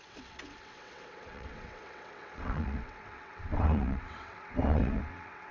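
A received radio-telescope signal played aloud through an amplifier and speakers: a train of deep pulses about one a second, an amplitude-modulated pulse signal. The first pulse is faint and the next ones come louder as the volume comes up, over a faint steady hum.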